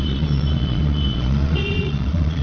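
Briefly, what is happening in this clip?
Motorcycle engines running at low speed in slow, stop-and-go traffic.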